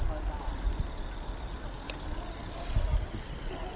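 Wind rumbling on the microphone of a road bike being ridden, with tyre noise on the road and a couple of bumps, about a second in and near three seconds.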